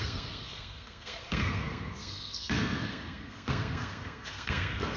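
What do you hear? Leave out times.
A basketball bouncing and thudding on a bare concrete floor during play, a string of irregular dribbles and hits that echo in the large empty garage.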